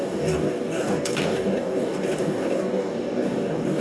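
A steady low mechanical hum, with one sharp click a little over a second in.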